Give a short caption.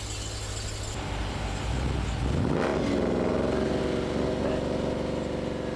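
A string of short car-horn toots.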